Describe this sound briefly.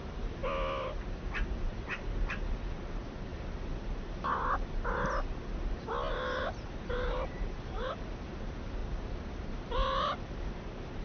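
Meerkats giving short chirping calls, about nine in irregular bursts, some in quick pairs.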